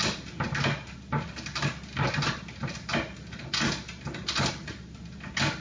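Kitchen trash-cabinet door clacking and rattling against its childproof latch in an irregular series of sharp knocks, about two or three a second, as a dog works at the lock to get it open.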